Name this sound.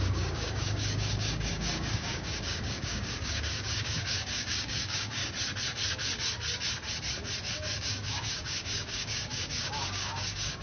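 sandpaper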